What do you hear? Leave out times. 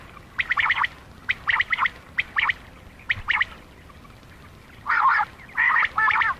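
Common quail calling: rapid runs of short notes repeated over and over.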